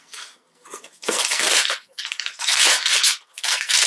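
Crinkly plastic snack bags rustling and crinkling as they are handled and lifted out of a cardboard box, in irregular bursts starting about a second in.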